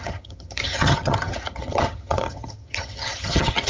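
Paper pages of a printed rulebook being leafed through by hand: a few rustling sweeps, with a sharp flick about two seconds in.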